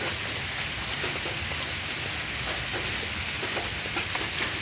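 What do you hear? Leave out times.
Steady rain falling, an even hiss with scattered drops pattering.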